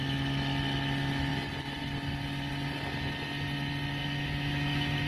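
Veterok-8 two-stroke outboard motor, fitted with a Stihl MS 660 chainsaw carburettor, running steadily at speed and driving an inflatable boat along. The engine note holds an even, unchanging pitch.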